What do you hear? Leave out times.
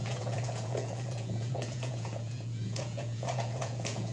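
A pencil stirring a watery glue mixture in a plastic tub, clicking and scraping against the plastic in irregular taps, over a steady low hum.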